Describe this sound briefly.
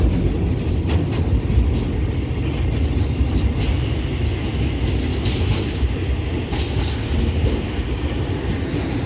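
Alsthom diesel-electric locomotive hauling a long freight train approaches and passes.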